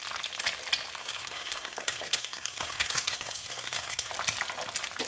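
Egg frying in oil in a frying pan, sizzling steadily with frequent sharp crackles and pops.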